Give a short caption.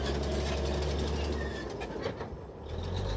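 Komatsu D65A bulldozer's diesel engine running as the machine drives on its steel tracks, with clattering from the track links.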